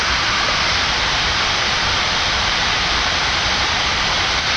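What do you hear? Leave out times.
Steady, even rushing noise inside an airliner on the ground.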